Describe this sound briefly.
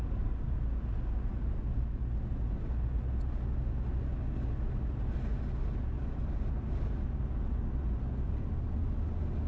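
Steady low rumble of a car driving along a highway.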